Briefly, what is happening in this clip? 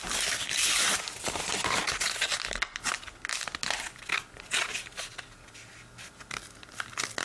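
A plastic blister pack being torn and pried open.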